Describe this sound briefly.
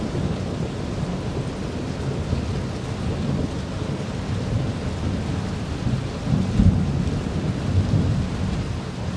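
Thunder rumbling over steady rain.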